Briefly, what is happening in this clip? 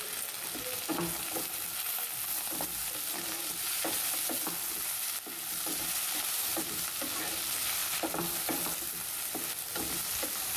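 Chopped vegetables sizzling in hot oil in a nonstick kadai, stirred and tossed with a wooden spatula that scrapes and knocks against the pan.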